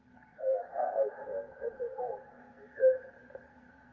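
Single-sideband voice from a 75-meter ham contact coming through the Yaesu FTdx5000MP's speaker. It sounds thin and muffled, with everything above about 2 kHz cut away by the receiver's narrow DSP filter, engaged against a station transmitting 2 kHz away. The voice fades out after about three seconds over a faint low steady tone.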